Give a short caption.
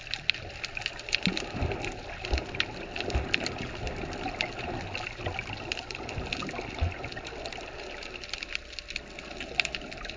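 Water noise heard through an underwater camera: a steady muffled wash and sloshing.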